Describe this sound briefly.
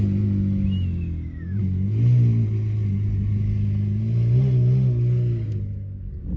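McLaren 720S twin-turbo V8 with a Fab Speed aftermarket exhaust, revving and pulling away.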